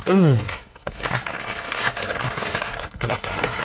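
Cardboard carton flaps and rod packaging rustling and crinkling as fishing rods in a cloth bag are pulled out of a long cardboard box, starting about a second in.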